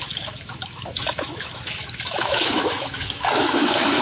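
Shallow pond water splashing as a person wades through it knee-deep: small splashes at first, growing louder about two seconds in.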